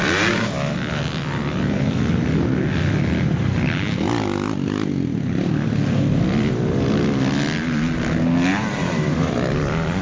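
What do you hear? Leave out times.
Motocross bikes racing on a dirt track, their engines revving up and dropping off again and again, one bike's rising pitch overlapping another's.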